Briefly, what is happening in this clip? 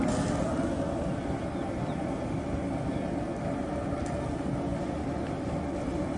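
Outdoor gas burner running under a wok of water at a hard rolling boil, a steady low roar mixed with bubbling, with a few brief hisses.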